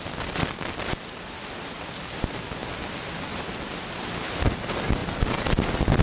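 Steady rushing wind and water noise on the deck of a moving tour boat, with gusts buffeting the microphone in low thumps from about four and a half seconds in.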